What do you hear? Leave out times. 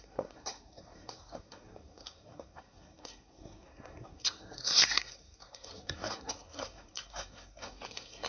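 Eating sounds of mutton biryani and curry eaten by hand: wet chewing and lip smacking in quick, irregular clicks.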